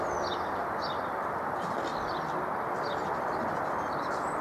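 Small birds chirping in short scattered calls, several a second, over a steady background rush of outdoor noise.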